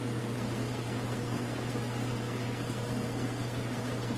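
Wilton horizontal bandsaw running and cutting through bar stock under slow power feed, with coolant flowing over the blade: a steady motor hum under an even hiss of the cut and the coolant.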